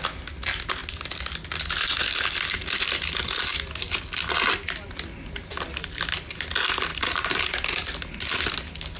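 Foil wrapper of a Bowman Chrome baseball card pack crinkling and tearing as it is opened by hand, with a louder stretch of rustling in the first half and another near the end.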